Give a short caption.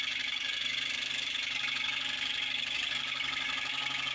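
Scroll saw running, its blade reciprocating with a steady fine buzz.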